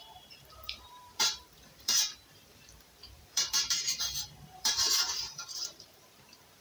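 Metal spoon clinking and scraping against a steel plate while scooping up pasta: two short clinks, then two longer scrapes in the second half.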